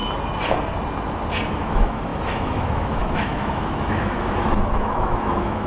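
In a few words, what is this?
engine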